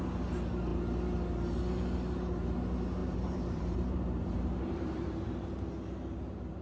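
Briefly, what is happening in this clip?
JCB backhoe loader's diesel engine running steadily under load while the backhoe bucket digs and scrapes at rock, its pitch shifting a little with the work.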